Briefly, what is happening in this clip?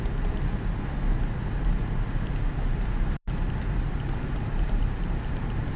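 Steady low rumble of background room noise with faint high ticks.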